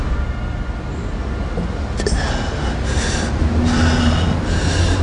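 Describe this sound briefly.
A man breathing hard.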